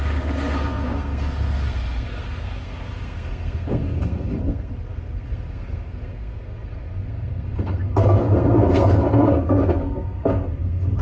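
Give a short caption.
Pickup truck with a front snow plow running, its engine a steady low rumble as it pushes snow.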